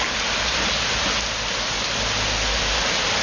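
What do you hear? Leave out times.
Steady rain falling on hard wet paving, a dense even hiss of drops.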